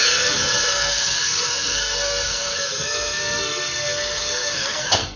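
Small caged toy quadcopter drone's four propellers whirring as it lifts off the table and flies, a steady high-pitched whine that starts at once and cuts off about five seconds in.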